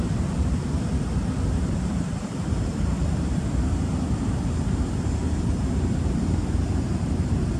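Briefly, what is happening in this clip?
The SW20 Toyota MR2's turbocharged 3S four-cylinder engine idling steadily, under an even rushing noise.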